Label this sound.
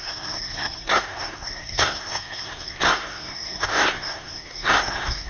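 machete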